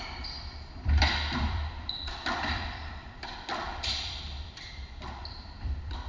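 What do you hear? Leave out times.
A squash rally.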